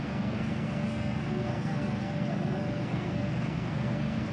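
Inside an MTR K-Train carriage in motion: a steady low rumble of wheels and running gear, with a thin steady whine that comes in about a second in and holds for a couple of seconds.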